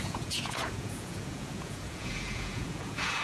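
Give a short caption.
A paper notebook handled by hand: a series of small clicks and taps as it is opened.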